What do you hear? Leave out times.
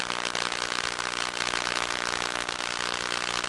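Electric motor and propeller of an FPV RC plane running steadily in flight, a constant buzzing drone over a hiss of airflow.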